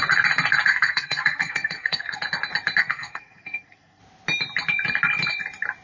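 A paintbrush being rinsed in a water pot, its handle rattling against the inside of the pot in a fast run of clicks with a faint ring. The clicking stops for about a second after three and a half seconds, then comes back in a shorter run.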